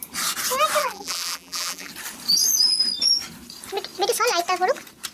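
Short, wavering whimpering calls, three times (at the start, about half a second in, and about four seconds in), between the soft rubbing of hands rolling rice-flour dough strands on a woven mat.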